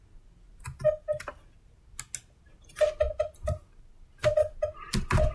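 Computer keyboard keys tapped in an irregular run of light clicks as a line of script is typed.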